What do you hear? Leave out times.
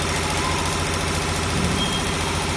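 Six-spindle CNC needle winding machine running at high speed, winding wire onto brushless-motor stators: a steady mechanical hum with several held tones.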